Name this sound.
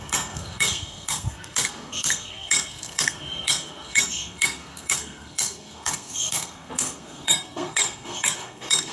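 hammer on stone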